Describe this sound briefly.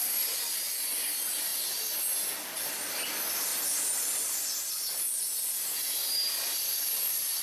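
Loaded CSX coal cars rolling past on steel rails.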